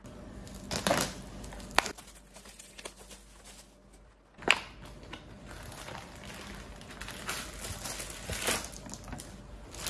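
Scissors cutting through the plastic wrap of a puff pastry box, then the cellophane and plastic bag crinkling as the packaging is pulled open, with a couple of sharp clicks about two and five seconds in.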